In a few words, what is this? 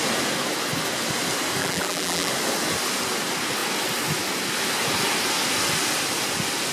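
ambient noise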